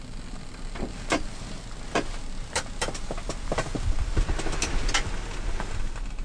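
Portable gas burners running with a low steady rumble under a steaming pot of soup and a clay donabe pot of chestnut rice, with irregular small clicks and pops, most of them in the middle few seconds.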